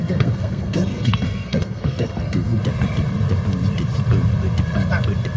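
Outdoor city street ambience: a steady low traffic rumble with faint, indistinct voices and scattered sharp clicks.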